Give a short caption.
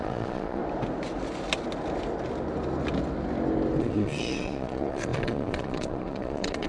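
Plastic snack wrapper and plastic shopping bag crinkling and rustling in short sharp bursts as food is unwrapped. Under it runs a steady low rumble inside a car.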